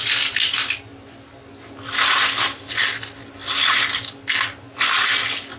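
Oil-free microwave-baked potato chips crackling and crunching as hands crush and break them on a plate, in about six short bursts with pauses between. The brittle crackle is the sign that the chips came out very crisp.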